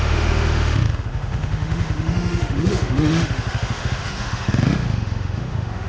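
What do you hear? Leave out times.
Off-road engines revving up and down over and over as a four-wheeler and a dirt bike ride a dirt track.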